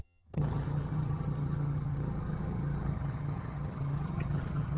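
Bajaj Dominar motorcycle's single-cylinder engine running at a steady pitch while riding. It cuts out for a moment just after the start.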